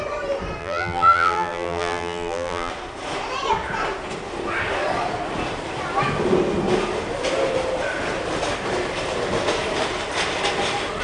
Court-St.-Étienne, Belgique - Defalque school
Defalque school, young children are playing on the playground, waiting for their parents to come.
Court-St.-Étienne, Belgium, 18 September 2015, 15:50